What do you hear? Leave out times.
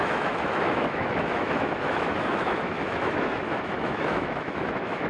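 Wind rushing over the microphone of a cyclist's camera while riding at speed, a steady loud noise.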